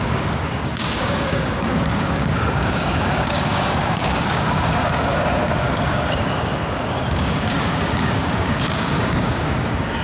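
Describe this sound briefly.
Volleyballs being hit and bouncing off a hard court floor, sharp slaps and thuds at irregular intervals from several balls in play at once during warm-up. Players' indistinct calls and chatter underneath, echoing in a large sports hall.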